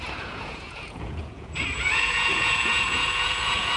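A small electric motor, typical of an electric fishing reel winding in line from deep water, starts up less than two seconds in with a sudden steady high whine that holds, its pitch stepping up slightly soon after it starts. Underneath is a low rumble and wind noise on the microphone.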